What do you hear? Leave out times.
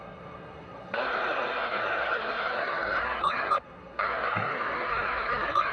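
Air traffic control radio static.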